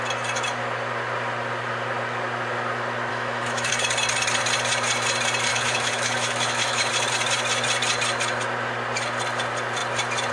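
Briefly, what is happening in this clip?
Metal lathe running with a steady motor hum while the tool takes a facing cut on a cast flywheel.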